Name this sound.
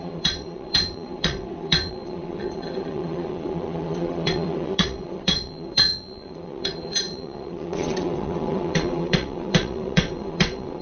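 hammer on anvil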